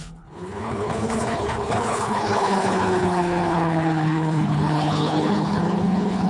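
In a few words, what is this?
race car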